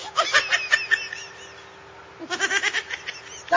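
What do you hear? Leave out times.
Rapid, high-pitched laughter in three bursts.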